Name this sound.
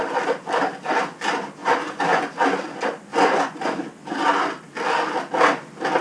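cloth wiping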